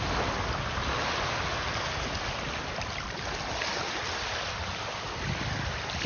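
Sea water rushing and splashing along the side of a moving small boat, with wind buffeting the microphone in a low rumble that grows near the end.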